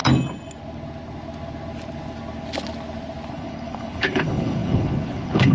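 Steel trailer-hitch parts clanking at a pickup's rear receiver as a hitch is put on: a sharp ringing clink near the start, then a few separate knocks, the loudest near the end, over a steady hum.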